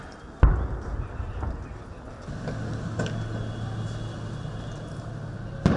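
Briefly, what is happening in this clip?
Several sharp bangs in street noise.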